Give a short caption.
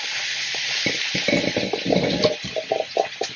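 Drained canned kidney beans sliding out of a tipped can into a slow cooker.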